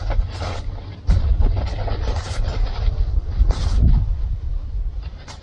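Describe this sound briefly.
Palette knife scraping wet oil paint off a stretched canvas: a run of short, irregular scrapes.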